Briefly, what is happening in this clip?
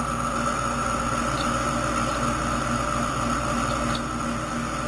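Whisper 10-30i internal aquarium filters running, a steady hum of the pumps with water churning at their outflows.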